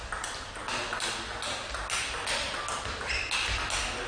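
Table tennis rally: the ball clicking sharply off the rackets and the table in quick succession, about two to three hits a second, each hit ringing briefly in the hall.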